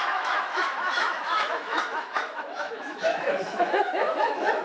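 Audience laughing together at a punchline, many voices at once.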